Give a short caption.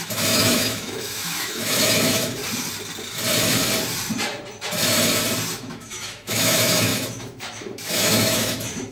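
Chain hoists rattling and ratcheting as their hand chains are pulled in repeated strokes, lifting a main-engine crankshaft.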